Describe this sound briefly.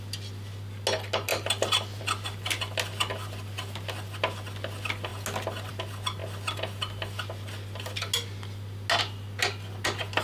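A screwdriver clicking and clinking on metal while undoing the mounting screws of an AMD stock CPU cooler inside a PC case: irregular small ticks and taps over a steady low hum.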